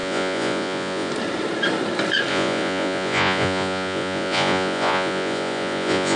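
Onion, ginger and garlic curry base frying in a stainless steel pot, a steady sizzle. A few short squeaks and sharp clicks cut through it, the loudest click about three seconds in.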